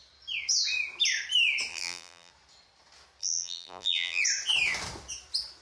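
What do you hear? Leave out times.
Green-winged saltator (trinca-ferro) singing.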